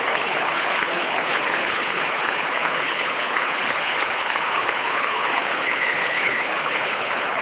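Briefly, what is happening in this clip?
Theatre audience applauding steadily at the close of a dance performance, with a few faint calls rising above the clapping.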